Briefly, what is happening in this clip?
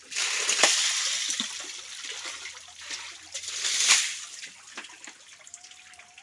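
Water splashing and sloshing as a bucket of pond water is scooped and thrown against a tractor's muddy rear tyre and body. It comes in several separate splashes.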